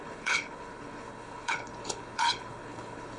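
A metal spoon clinking and scraping against a plate in about five short, sharp strokes, as it pushes pieces of dough off the plate.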